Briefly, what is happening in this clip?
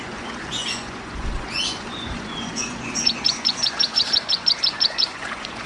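A small cici-type songbird giving a 'tembakan' burst.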